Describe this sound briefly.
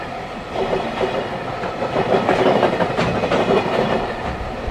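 A JR Freight container train of Koki flatcars rolls past at speed.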